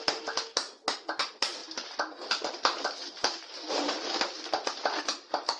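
Gift wrap crinkling and tearing as a present is unwrapped: a dense run of irregular crackles and clicks.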